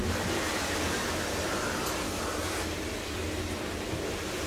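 Schindler hydraulic elevator car travelling between floors: a steady hum and rushing noise from its hydraulic drive, with a light click about a quarter second in.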